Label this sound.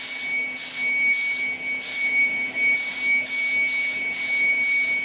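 spray gun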